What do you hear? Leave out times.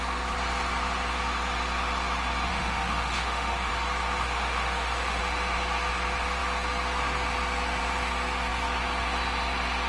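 Steady hum and fan noise from a Snapmaker 2.0 laser engraver running, with a few faint ticks.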